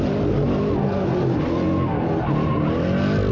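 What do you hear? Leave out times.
Car engine revving hard while its tyres squeal continuously, spinning donuts with heavy tyre smoke.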